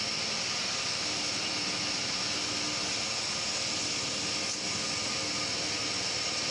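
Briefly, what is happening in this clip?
1000 mm bubble film making machine running: a steady mechanical whir and hiss with several constant tones.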